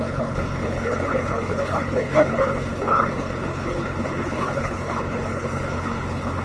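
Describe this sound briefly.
Engine idling steadily with a constant low hum, with faint crowd voices over it and a few short knocks.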